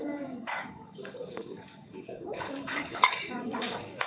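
Kitchen knife chopping on a wooden chopping board: a series of sharp knocks, a few spaced out at first, then coming quicker in the second half.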